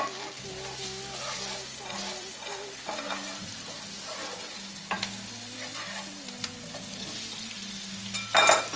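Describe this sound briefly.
Food frying in oil in a skillet, sizzling, while a spatula stirs and scrapes it around the pan, with a few sharp knocks of the utensil on the pan.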